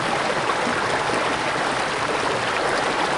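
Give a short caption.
Fast-flowing creek water rushing steadily, heard through a camera submerged in the pool.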